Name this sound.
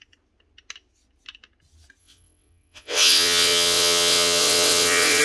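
angle grinder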